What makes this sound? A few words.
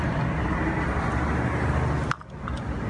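vehicle engine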